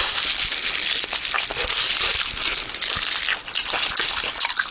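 Close-miked eating sounds: crispy glazed fried chicken being chewed, mixed with the crinkling of a disposable plastic glove. The sound is a steady crackle with many small clicks.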